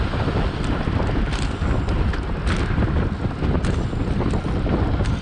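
Wind buffeting the microphone of a bicycle-mounted camera riding at race speed, a loud, steady rumble, with a few short sharp clicks.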